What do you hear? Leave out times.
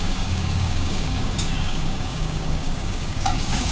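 Chakli dough spirals deep-frying in hot oil in a kadhai: a steady, bubbling sizzle.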